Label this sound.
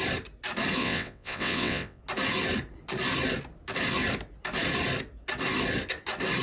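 file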